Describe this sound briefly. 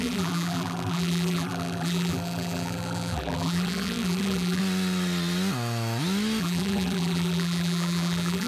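STIHL MS 460 two-stroke chainsaw cutting into the base of a jackfruit tree trunk.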